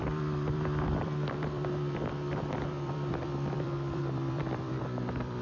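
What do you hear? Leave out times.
Honda motorcycle's single-cylinder engine running at a steady speed on a sandy track, heard from the rider's seat.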